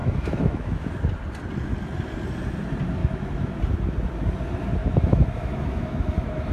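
Idling road vehicles, among them a double-decker bus, with wind rumbling on the microphone. A faint steady hum comes in about two and a half seconds in.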